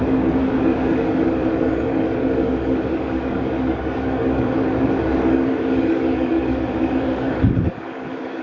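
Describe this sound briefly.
Lockheed C-130 Hercules's four Allison T56 turboprop engines and propellers running steadily at taxi power, a loud continuous hum with a strong propeller tone.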